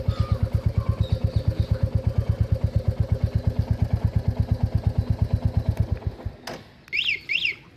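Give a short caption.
Royal Enfield Classic 350's single-cylinder engine idling with an even pulse.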